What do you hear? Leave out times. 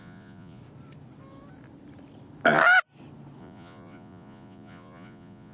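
Geese honking: a series of wavering honks.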